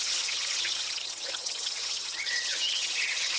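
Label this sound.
pouring water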